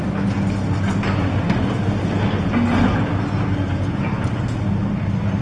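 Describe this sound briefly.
Caterpillar 5080 excavator's diesel engine running steadily under load while its hydraulic demolition shear crunches concrete, with a few short knocks and rattles of breaking and falling debris.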